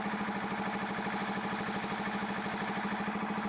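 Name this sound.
motorcycle engine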